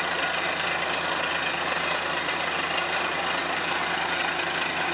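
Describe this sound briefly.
Borewell drilling rig running steadily while drilling: a loud, constant mechanical din with a steady low drone underneath.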